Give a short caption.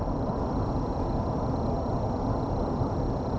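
Steady road and tyre noise inside a car's cabin while cruising on a highway at about 53 mph.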